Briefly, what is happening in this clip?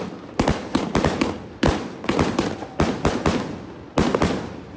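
A 214-shot 'Zig Zag' fireworks cake firing.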